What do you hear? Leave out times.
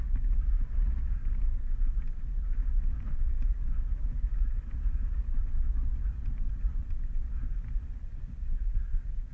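Mountain bike riding down a rough dirt track: a steady low rumble from the knobby tyres on dirt and wind on the camera's microphone, with the bike rattling.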